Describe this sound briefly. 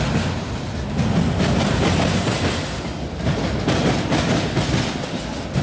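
Intermodal freight train cars rolling across a railroad diamond, the wheels clacking and banging over the crossing in a repeating pattern that swells and dips as car after car passes.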